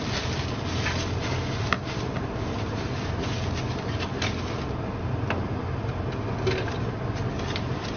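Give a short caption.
Plastic wrapping rustling and crinkling, with scattered light clicks and knocks as a small plastic appliance is handled, over a steady low hum.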